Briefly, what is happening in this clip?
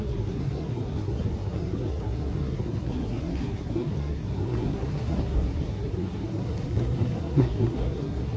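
Steady rumble of an Alstom Movia R151 metro train running at speed between stations, heard from inside the passenger car, with a faint steady tone above the rumble.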